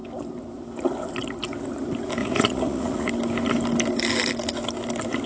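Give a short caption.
Swimming-pool water heard underwater: a steady low hum with rushing, bubbling water noise as a monofin swimmer moves through the water.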